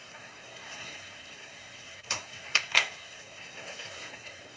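Chicken leg quarters simmering in a shallow pan of marinade liquid, a faint steady sizzle. Three sharp metal clinks come about halfway through as metal tongs grip and turn the chicken against the pan.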